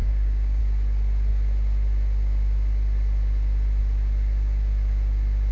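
Steady low electrical hum with a faint hiss underneath, unchanging throughout: the background noise of the recording microphone.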